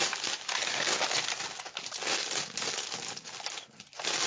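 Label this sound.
plastic bag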